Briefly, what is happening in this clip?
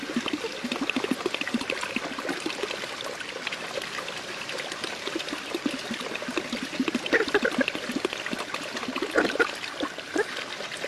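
Running water trickling and splashing.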